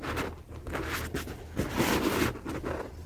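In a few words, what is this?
nest rustling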